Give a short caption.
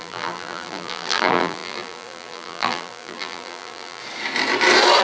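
A hand tool scraping along the edge of a vacuum-bagged foam model-aircraft part as it is trimmed by hand: irregular rasping strokes.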